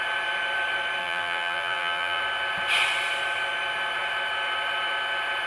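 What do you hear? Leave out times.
ESU LokSound decoder in an N scale Kato SDP40F model locomotive playing a diesel engine idling steadily through its tiny speaker.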